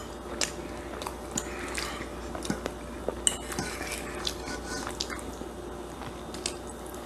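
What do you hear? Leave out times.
A metal fork clinks and scrapes against a plate in irregular sharp clicks as bites of shepherd's pie are taken, with close-miked chewing in between.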